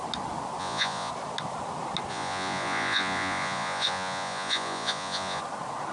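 Golf ball bounced repeatedly on the face of an iron club: a string of sharp clicks about every half second to second, with a few quicker, fainter taps about five seconds in.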